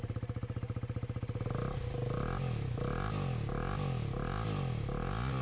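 KTM Duke single-cylinder motorcycle engine with a freshly fitted aftermarket exhaust, idling in neutral with a loud, evenly pulsing putter. About one and a half seconds in, the throttle starts being blipped repeatedly, about two quick revs a second, to show off the exhaust note.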